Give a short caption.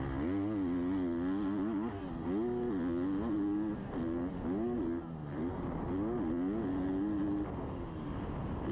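Husqvarna motocross bike's engine being ridden hard on a dirt track, its pitch repeatedly climbing as the throttle is held and dropping off between pulls.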